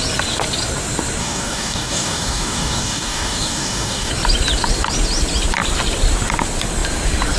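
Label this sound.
outdoor ambience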